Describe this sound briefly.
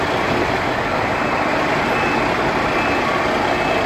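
Street noise dominated by vehicle engines, fire engines' diesels running and traffic passing.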